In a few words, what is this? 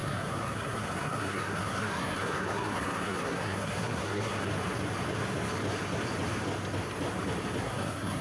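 machine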